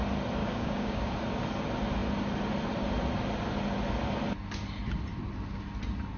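Steady hum of a running laser welding machine. About four and a half seconds in it drops suddenly to a quieter hum with a few faint clicks.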